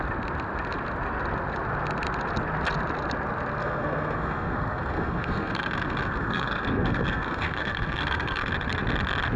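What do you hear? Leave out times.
Steady rumble of wind and road noise from a moving vehicle, picked up by a small spy camera's microphone.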